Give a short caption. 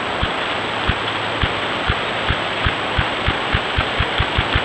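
Male ruffed grouse drumming.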